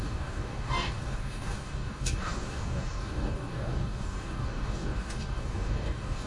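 Lastochka ES1P electric train running, heard from inside the passenger car: a steady low rumble with a few faint clicks and a brief high-pitched tone about a second in.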